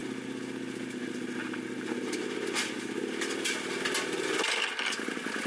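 ATV engine running steadily at low speed, with a few sharp clacks about two and a half and four and a half seconds in.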